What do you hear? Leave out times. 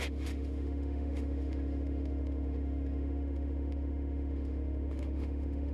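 Small Suzuki 2.5 HP four-stroke outboard motor running steadily, pushing the kayak along, with water rushing past the hull.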